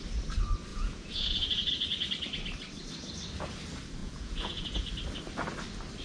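Outdoor wildlife ambience: a rapid pulsed, high trill, once for about a second and a half and again more briefly past the middle, with a few faint cracks in between.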